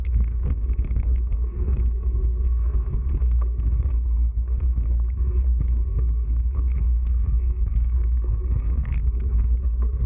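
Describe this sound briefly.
Mountain bike ridden over grass and a bumpy dirt track, heard through a GoPro's microphone. A heavy, loud, steady rumble of wind and motion on the microphone runs throughout, with constant clicks and clatter from the bike jolting over rough ground.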